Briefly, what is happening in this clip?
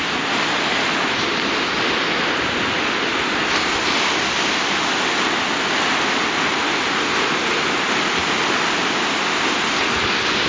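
Pacific Ocean surf breaking among sea rocks: a steady rush of waves, with wind on the microphone.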